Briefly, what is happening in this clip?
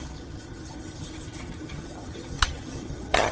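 Felt-tip marker rubbing and scratching across paper in quick sketching strokes, over a faint steady hum.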